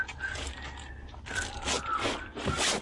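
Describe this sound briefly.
Fishing net being hauled in by hand: repeated scraping and sharp clicks of net and gear being handled.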